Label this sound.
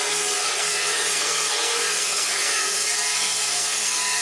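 chop saw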